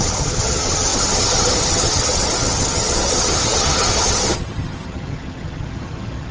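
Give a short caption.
Gravity-feed airbrush spraying paint, a steady hiss of air and paint at the nozzle.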